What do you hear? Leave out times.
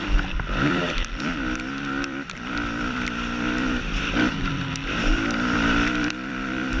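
Motocross bike engine heard close up from the onboard camera, its revs climbing and dropping again and again as the rider accelerates down the straights and backs off for turns.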